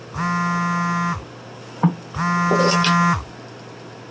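Mobile phone vibrating with an incoming call: three steady one-second buzzes, two seconds apart, the third starting near the end. A sharp click and some brief handling rustle come around the second buzz.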